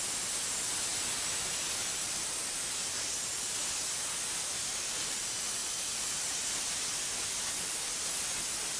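Ryobi PE1600 single-action electric polisher running with its sponge pad pressed on the car's painted bonnet, a steady, even hiss with a faint high whine.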